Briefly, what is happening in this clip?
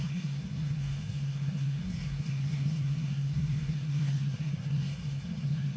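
Engine of a small canal tour boat running steadily under way, a constant low drone.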